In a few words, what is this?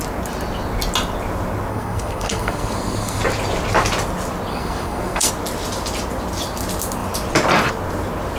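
handling noise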